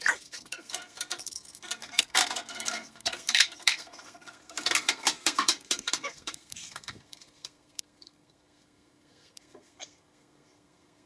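Metal clinks, knocks and rattling as tools and gas pipe fittings are handled, busy for about seven seconds. After that it goes quieter, with a faint steady hum and a few stray ticks.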